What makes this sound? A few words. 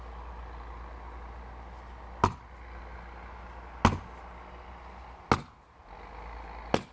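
splitting axe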